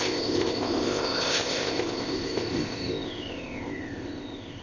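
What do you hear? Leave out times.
Bissell upright vacuum cleaner running with a steady high whine.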